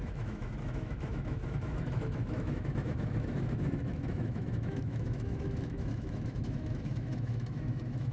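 Automatic car wash machinery running while foam is sprayed over the car, heard from inside the car: a steady low rumble under a constant wash of spray noise.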